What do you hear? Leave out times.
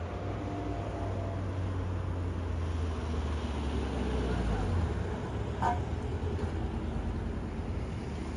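Steady traffic noise of cars and lorries on a motorway.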